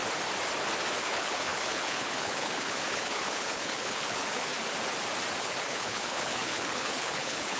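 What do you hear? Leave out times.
Wind rushing over the camera microphone during wingsuit flight: a loud, steady hiss of airflow with no change in it.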